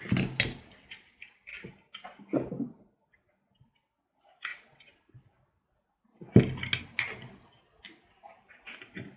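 Handling of a hand-held plastic embossing label maker as label tape is fed into it: scattered small plastic clicks and knocks, with a louder knock about six seconds in.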